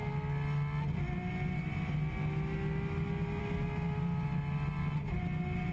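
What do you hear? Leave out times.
Ferrari 599XX Evo's V12 heard from inside the cabin under hard acceleration, its pitch climbing and dropping sharply at each upshift through the gears.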